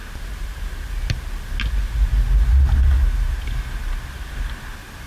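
Sharp thuds of a football being struck: two about half a second apart about a second in, and one more near the end, over a low rumble.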